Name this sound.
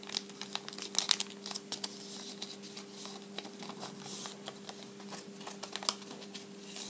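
paper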